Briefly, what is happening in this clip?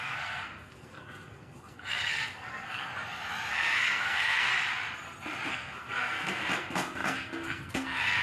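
Fowl clucking.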